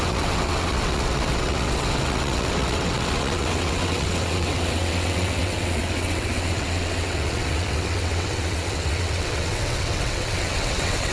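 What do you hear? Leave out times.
Loram RG-404 rail grinder at work, its grinding stones on the rail making a steady, loud roar over the deep drone of its diesel engines.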